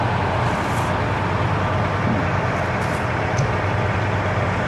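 Diesel engines of parked fire engines idling: a steady, even low rumble with no break.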